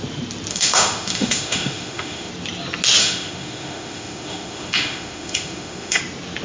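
Crab leg shells cracking and snapping as they are broken apart by hand: several sharp cracks, the loudest about three seconds in.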